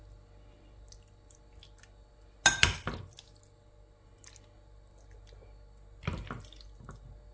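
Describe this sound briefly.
Metal spoon scooping mayonnaise-dressed coleslaw into a ceramic serving dish.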